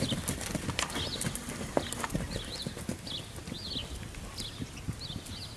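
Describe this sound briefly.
Several mustangs' hooves trotting on the dirt of a corral.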